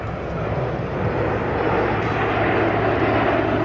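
The single-turbofan engines of a formation of Aero L-39 Albatros jet trainers passing overhead: a steady jet noise that grows slightly louder over the first two seconds.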